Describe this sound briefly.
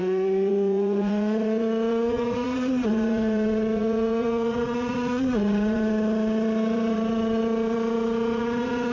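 Puch Cobra 50cc air-cooled piston-port two-stroke engine revving hard under racing load, heard from on board.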